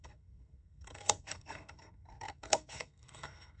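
Thick-bladed scissors snipping through cardstock, cutting along both sides of a score line: a run of short, sharp snips starting about a second in, two of them louder than the rest.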